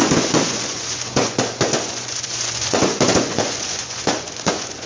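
Aerial fireworks bursting overhead: an irregular run of sharp bangs and crackles, the loudest right at the start.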